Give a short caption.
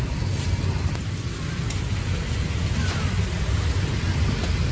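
Steady low rumble of street traffic.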